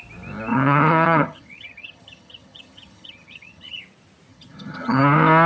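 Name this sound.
cow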